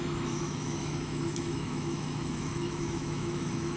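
A steady mechanical hum with two constant low tones and a light hiss, like ventilation or other running building equipment, with one faint click about one and a half seconds in.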